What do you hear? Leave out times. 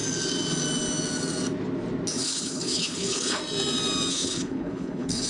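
Small gasoline engine driving a Tannewitz bandsaw through a centrifugal clutch and belt, running steadily while the blade cuts a block of wood.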